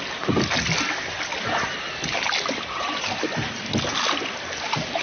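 Water splashing and lapping around a rowed boat, with irregular splashes from the oars.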